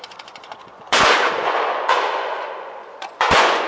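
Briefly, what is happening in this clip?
Shotgun shots at clay targets: four loud, sharp reports, each with a long fading echo.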